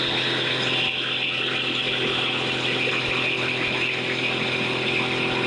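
Weiwei 9ZF-400 integrated feed grinder running steadily while crushing dried corn kernels: a constant machine hum under a dense, even high rushing noise.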